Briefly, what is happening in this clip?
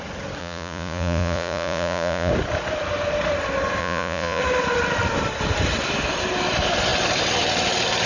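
Small 196cc single-cylinder four-stroke go-kart engine running under throttle, its pitch rising and falling as the kart accelerates and slows.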